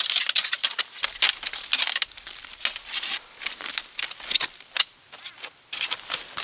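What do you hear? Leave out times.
Nylon tent fabric rustling and crinkling as it is handled and spread out, with scattered sharp clicks and knocks.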